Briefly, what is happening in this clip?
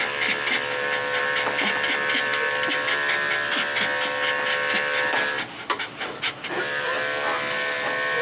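Electric dog-grooming clipper running steadily as it shaves a schnauzer's coat down in a rough first pass.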